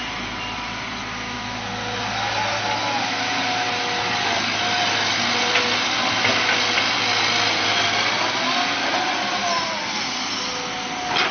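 CAT 312B hydraulic excavator working under load while digging, swinging and dumping, its diesel engine and hydraulics running steadily with a pitch that rises and falls as the arm and swing move. A few light clicks midway and one sharp knock near the end.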